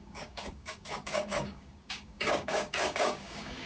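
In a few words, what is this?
paintbrush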